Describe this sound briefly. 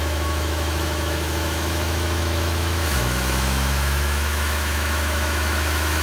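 Cummins diesel pickup running on a chassis dyno.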